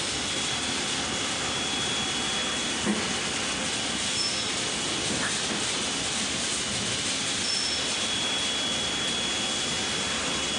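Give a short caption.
Husky injection moulding machine making plastic preforms, running with a steady noisy machine hum and hiss.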